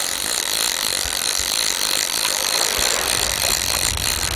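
Fly reel's click-and-pawl drag ratcheting steadily while a hooked Arctic char is being played on the line.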